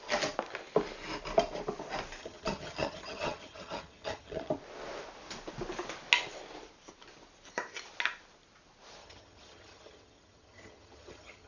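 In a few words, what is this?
carving gouge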